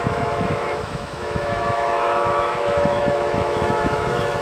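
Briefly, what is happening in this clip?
Approaching Amtrak passenger train's horn sounding two long blasts for the crossing.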